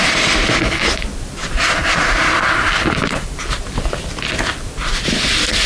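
Soft rustling of paper as pages of a questionnaire booklet are handled and turned, in several short stretches with brief pauses between them.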